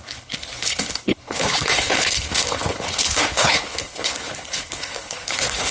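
Plastic packing tape crinkling and tearing as a cardboard shipping box is cut and pulled open, in irregular bursts that are loudest about three and a half seconds in.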